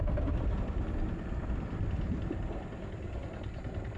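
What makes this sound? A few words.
motorbike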